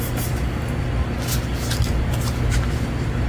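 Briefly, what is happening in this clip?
Scattered light clicks and ticks of paper craft materials being handled, over a steady low hum.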